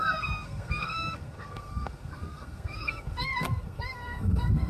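Cavachon puppies yipping and whining: repeated short, high-pitched cries, roughly two a second.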